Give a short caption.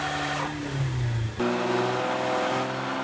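Diesel Mercedes-Benz sedans doing burnouts: the engines are held at high revs while the rear tyres spin and squeal.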